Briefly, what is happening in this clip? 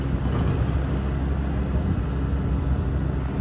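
Takeuchi TB257FR compact excavator's diesel engine running steadily while the machine works its arm and slews.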